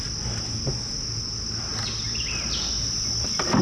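Insects calling outdoors in a steady, unbroken high-pitched drone. A brief thump comes near the end.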